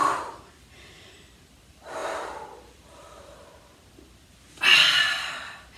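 A woman's hard breathing from exertion: three loud, breathy exhalations about two and a half seconds apart.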